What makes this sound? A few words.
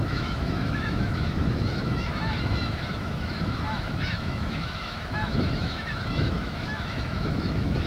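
snow geese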